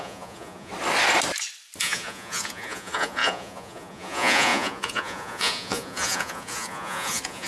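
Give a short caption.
Socket ratchet clicking in several bursts of rapid clicks while backing out the main bolts that hold an outboard powerhead down, with lighter metallic clinks of socket and bolts in between.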